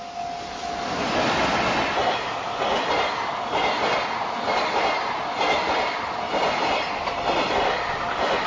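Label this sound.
freight train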